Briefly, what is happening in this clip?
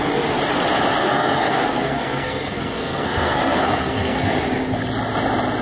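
Small waves washing onto a sandy beach.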